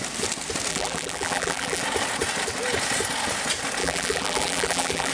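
Vintage stationary engine running steadily, driving belt-driven machinery with a fast, even clatter.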